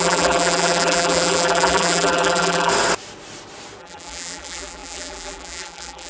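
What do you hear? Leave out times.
Compressed-air gravity-feed spray gun hissing steadily as it sprays acrylic varnish onto red oak, in several abruptly cut stretches.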